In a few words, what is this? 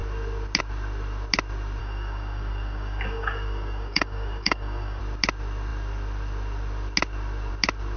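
computer mouse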